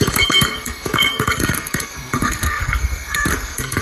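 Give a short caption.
Popcorn kernels popping inside a lidded metal pot on a small camping gas stove: many sharp, irregular pops knocking against the pot and lid.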